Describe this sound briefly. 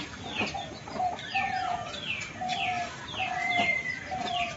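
Chickens clucking.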